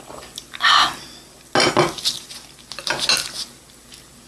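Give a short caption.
A glass mug of iced cola is set down on a wooden table with a few sharp clinks of glass and ice. A little later come lighter clicks of a plate as a gloved hand reaches into the fried chicken.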